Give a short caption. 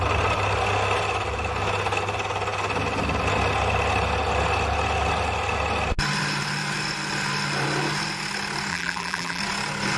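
Mini lathe running, its motor and gear train making a steady whine while a round-nose high-speed-steel tool turns the cast tailstock handwheel held in the chuck.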